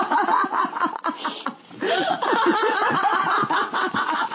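Women laughing hard in quick repeated bursts, with a brief pause about one and a half seconds in before the laughter picks up again.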